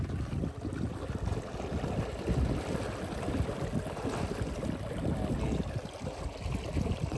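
Water rushing and churning steadily through a narrow gap cut in an earth bank between ponds.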